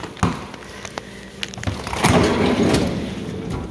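Stainless Whirlpool refrigerator: a door shuts with a knock about half a second in, followed by a few light clicks. Then the bottom freezer drawer slides open on its runners with a rough rumbling for about a second and a half.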